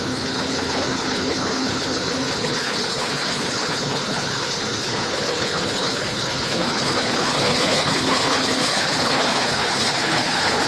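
Vehicle engines running under load in deep mud: a steady engine hum under a continuous rushing noise, with the hum easing about two and a half seconds in.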